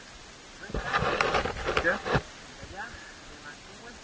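A person's voice, a brief indistinct burst of speech or shouting about a second in, lasting about a second and a half.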